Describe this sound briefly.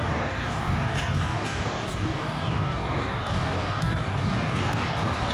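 Volleyballs bouncing and being struck around a large indoor sports hall: scattered thuds that echo, over a steady babble of players' voices.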